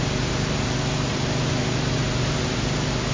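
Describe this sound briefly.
Steady hiss with a faint low hum underneath and no other sound: the background noise of a silent home-movie transfer.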